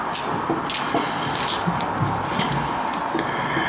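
UK one-penny coins clinking lightly against each other as they are turned over by hand on a towel: a few short, faint clinks, mostly in the first two seconds.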